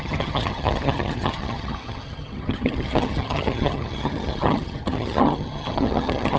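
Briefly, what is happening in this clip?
Mountain bike riding fast down a bumpy dirt trail: tyres rumbling over the ground and the bike rattling over roots and bumps, with wind on the microphone.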